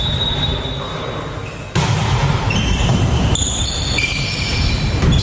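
Indoor volleyball play on a hardwood gym floor: sneakers squeaking in short bursts, the ball being struck and players' footsteps thudding, echoing in the hall. The noise jumps up abruptly about two seconds in.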